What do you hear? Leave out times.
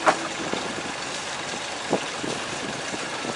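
Scattered knocks and thuds of crew climbing and moving about a sailboat's deck while it is being tied up.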